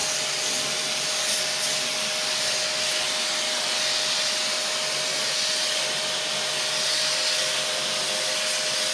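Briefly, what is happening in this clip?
Steady rushing spray of water being jetted onto the finned evaporator coil of a Daikin VRF ducted indoor unit during a coil clean.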